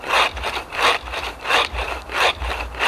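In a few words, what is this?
buck saw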